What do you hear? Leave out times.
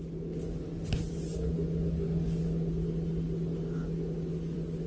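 Closed pressure cooker heating on a stove.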